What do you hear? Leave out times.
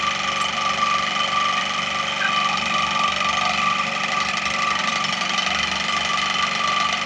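Oral-B electric toothbrush running in the mouth, a steady high motor hum with a slight fluttering texture as it brushes the teeth.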